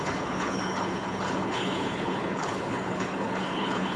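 Steady hiss with a low hum, over which a fork gives a few light clicks as it cuts into a chocolate sponge cake on a plate.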